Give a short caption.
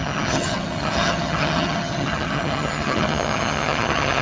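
John Deere 310J backhoe's 4045DT four-cylinder turbo-diesel running, with a high whine whose pitch drops and rises several times.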